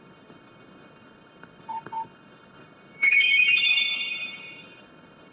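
Nokia Asha 210 phone: two short keypad beeps, then the built-in 'Message 2' alert tone about three seconds in, a quick run of bright high notes that ring on and fade out over about a second and a half.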